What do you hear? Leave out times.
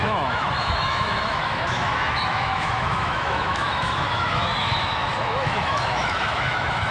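Busy indoor volleyball hall: many voices chattering and calling at once, with volleyballs being struck and bouncing on the courts.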